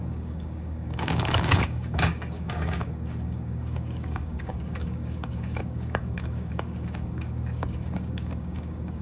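A deck of oracle cards being shuffled by hand: a dense rush of cards sliding against each other about a second in, a couple of shorter rustles after it, then light scattered flicks and taps of cards.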